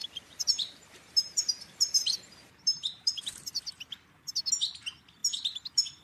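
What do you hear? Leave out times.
European goldfinch singing: rapid, twittering runs of high notes, one phrase after another with short gaps between.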